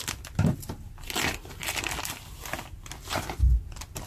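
Thin plastic wrapper crinkling and rustling in irregular crackles as it is cut with scissors and pulled off a paperback book. A soft low thump comes a little past halfway.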